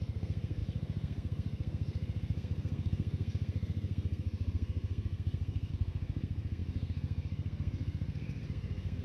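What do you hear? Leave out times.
A motor running steadily with a low hum, with faint scattered ticks over it.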